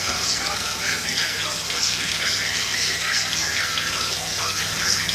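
Aubergine slices frying in hot oil in a pan, a steady sizzle with scattered crackles.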